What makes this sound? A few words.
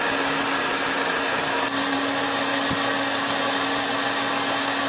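fan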